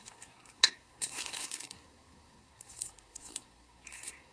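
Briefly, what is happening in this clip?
Small clicks, clinks and brief rattles as .177 round lead balls are handled from their tin and fed into the tube magazine of a Gamo Expomatic 2000 repeating air rifle.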